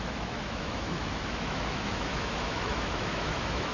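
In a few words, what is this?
stream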